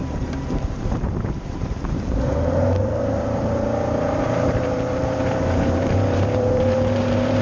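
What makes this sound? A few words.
outboard motor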